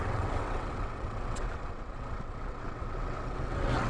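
Wind rumble on an action camera's microphone during a motorcycle ride at road speed, with the bike's running noise beneath it. There is a brief pitched sound near the end.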